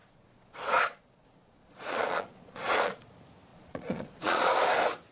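Steel notched trowel scraping tile mastic across a drywall backsplash, combing ridges into the adhesive: about six short strokes, the last one longer near the end.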